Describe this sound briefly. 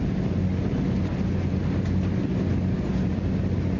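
An engine running steadily with a constant low drone.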